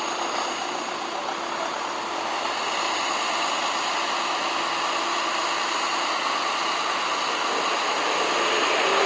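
Vehicle engines running at low speed in a steady drone, with one engine note rising slightly near the end.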